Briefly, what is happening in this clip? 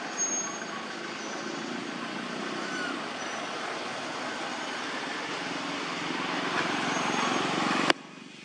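Steady vehicle-like engine noise that builds up slowly.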